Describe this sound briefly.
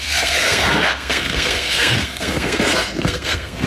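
Soft humidifier-grown freezer frost being scraped and scooped by a plastic-gloved hand: a continuous crunching and crackling made of many fine clicks.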